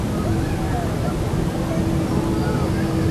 La Courneuve, France - Espaces Calmes - Parc Départemental Georges-Valbon